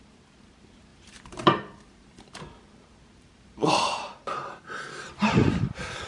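Short breathy vocal sounds from a man, like gasps or huffs, coming in several separate bursts, the loudest about two thirds of the way through.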